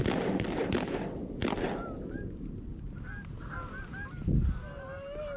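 A flock of Canada geese honking: a loud, dense run of sharp honks that dies away about one and a half seconds in, leaving fainter honks from farther off. There is a dull thump about four and a half seconds in, and near the end a longer call that slides down in pitch.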